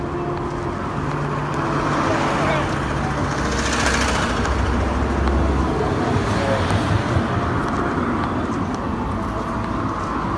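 Road traffic: cars driving past on a busy street, with one vehicle passing close and loudest around the middle.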